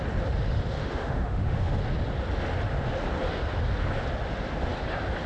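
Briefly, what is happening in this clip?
Steady wind rushing over the microphone at racing speed, over the rolling of inline speed skates on asphalt.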